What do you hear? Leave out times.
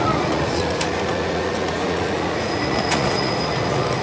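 Inside a New Flyer XD60 articulated diesel bus under way.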